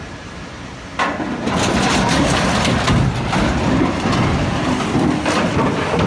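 A steel truss bridge collapsing under a truck loaded with an excavator: a sudden crash about half a second in, then a long run of heavy crashing and clattering impacts as the truck, its load and the bridge fall into the gorge.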